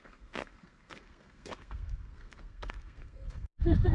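Footsteps on a gravel track, about two steps a second, with a low rumble building from about halfway; the sound drops out briefly near the end.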